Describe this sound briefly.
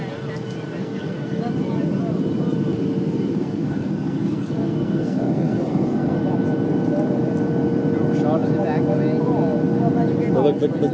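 Cabin noise inside a Southwest Airlines Boeing 737 on its descent: a steady rush of airflow and jet engine noise with a steady whine.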